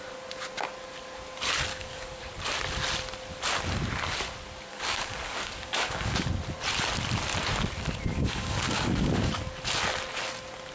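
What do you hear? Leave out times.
Footsteps on dry grass and soil: a run of irregular crunching steps.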